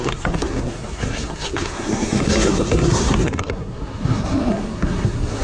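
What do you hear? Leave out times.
Shallow river water splashing and sloshing around feet and an inflatable kayak as someone climbs aboard, with scattered knocks and rustles of handling. Wind buffets the microphone throughout.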